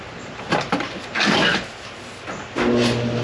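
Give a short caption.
Plastic Lego Technic pieces being handled and pressed together: scattered sharp clicks.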